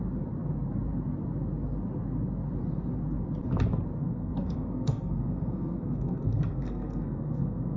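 Steady low rumbling background noise with a few light, sharp clicks scattered through it, the clearest about three and a half and four and a half seconds in.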